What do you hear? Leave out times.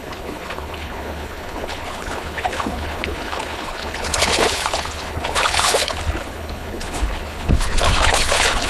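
Water sloshing and splashing beside a boat as a hooked smallmouth bass is fought to the side and landed: several short splashes.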